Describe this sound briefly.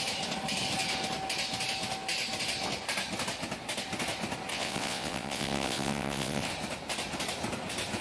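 An Indian Railways superfast express runs through the station at speed: a steady loud rush of wheels on rail with rapid clickety-clack over the rail joints.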